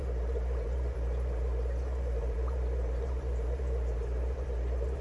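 Steady low hum with water bubbling from air-driven sponge filters in rows of aquarium tanks.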